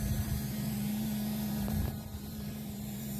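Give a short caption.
Steady low hum of electric paddlewheel aerators running on a shrimp pond.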